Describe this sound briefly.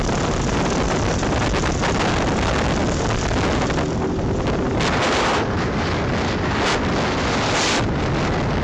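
Loud wind buffeting a phone microphone carried on a moving motorcycle, with the motorcycle's engine running underneath.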